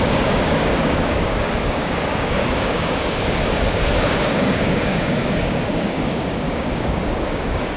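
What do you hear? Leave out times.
Rough surf breaking steadily on a sandy beach, with strong wind buffeting the microphone.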